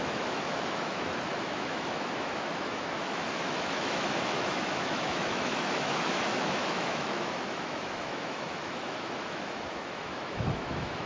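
Wind rushing over the camera microphone, a steady hiss that swells and eases, with a couple of low buffets near the end.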